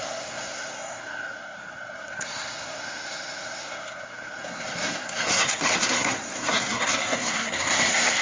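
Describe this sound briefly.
Argo 650 Frontier 6x6's engine running as the machine drives and pushes snow with its front plow.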